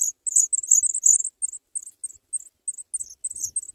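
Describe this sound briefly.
African pipit nestlings begging.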